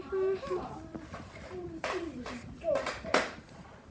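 A child's voice humming wordlessly: one held note at the start, then short sliding notes. Short rustles come in among them, the loudest just over three seconds in.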